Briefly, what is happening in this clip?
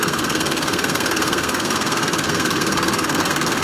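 Film projector running: a steady mechanical whir with fast clatter that never changes.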